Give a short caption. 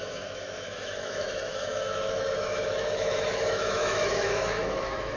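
Tractor engine and its boom-arm flail mower running with a steady hum.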